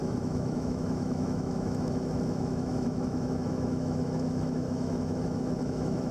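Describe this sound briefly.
A small jet boat's engine running steadily under way, heard from inside its enclosed cabin: a constant drone that holds one pitch, over a rushing noise.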